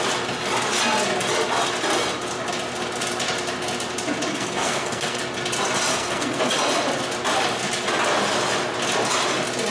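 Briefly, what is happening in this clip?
Irregular clatter and clinks of a metal scoop working popped popcorn out of a stainless-steel popcorn machine's cabinet and into a plastic bag, going on throughout.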